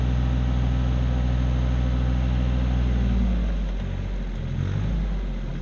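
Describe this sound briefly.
Compact tractor engine working hard as its front loader pushes dirt.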